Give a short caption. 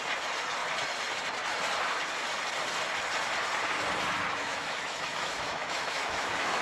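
Durango & Silverton narrow-gauge steam locomotive No. 481, a K-36 2-8-2, running at speed with its train, heard from inside a car pacing alongside: a steady rushing noise of the engine and wheels on the rails, blended with the car's own road noise.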